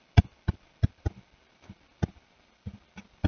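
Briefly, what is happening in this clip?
Computer keyboard typing.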